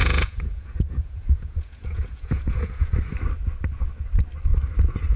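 Airsoft electric gun firing a short full-auto burst of rapid shots lasting under a second, then a run of thudding footsteps on dirt. Everything is muffled, recorded through a waterproof camera case.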